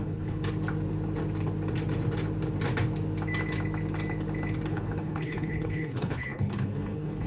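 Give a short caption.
LG Wavedom grill microwave oven: keypad beeps and dial clicks.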